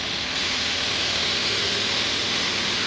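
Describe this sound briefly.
Riding lawn mower engine running steadily under load while the rear wheel, its tire burst, spins on the bare rim against the ground, with a dense steady scraping noise over the engine.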